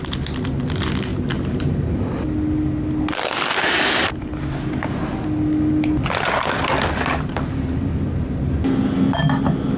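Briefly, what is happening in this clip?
Paper crinkling and crackling as hands fold and crease a sheet of baking paper into an origami water balloon, in many short sharp crackles.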